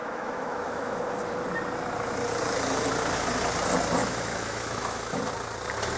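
A van drives past close by and away over the level crossing, engine running and tyres hissing. It is loudest two and a half to three and a half seconds in, with a couple of sharp knocks around then.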